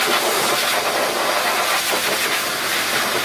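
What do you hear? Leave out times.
Dog blow dryer at a self-service dog-wash tub, switching on suddenly and running with a steady hiss of air, blowing over a wet dog's coat; the sound swells briefly now and then as the nozzle moves.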